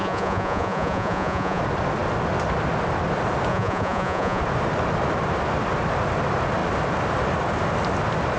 Lithuania, Sudeikiai, reed in wind
wind gusts in reed, just before the spring rain